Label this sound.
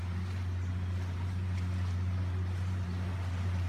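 outboard motor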